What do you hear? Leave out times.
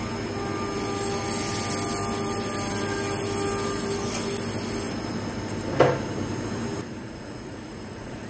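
Milling machine spindle running as a small end mill cuts a thin, very hard steel tube held in a dividing head, giving several steady whining tones.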